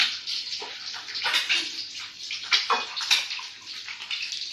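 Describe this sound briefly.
Hot cooking oil sizzling and crackling in a wok over a gas flame, with frequent sharp pops and spits of oil.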